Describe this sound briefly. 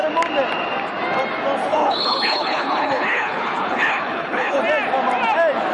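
Spectators and coaches at a wrestling mat shouting and calling out to the wrestlers, many voices overlapping over the hubbub of a crowded arena.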